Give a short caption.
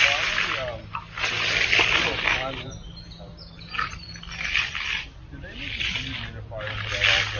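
Repeated rasping strokes of concrete finishing tools, a hand float and a long-handled float, dragged back and forth over the surface of a freshly poured concrete slab.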